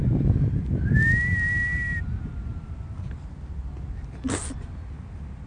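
A single whistle blast of about a second, rising briefly and then held steady: the signal for the penalty kick to be taken. A short rush of noise follows about four and a half seconds in.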